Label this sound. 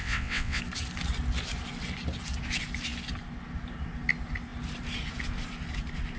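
tools and parts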